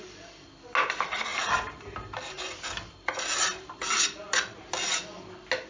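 Kitchen knife blade scraping chopped onion off a wooden cutting board into a grill pan in several short strokes, after a sharp knock about half a second in.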